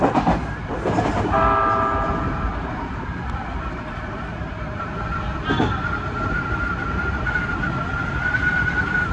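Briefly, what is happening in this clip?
Odakyu 3000 series electric train running, heard from behind the driver's cab.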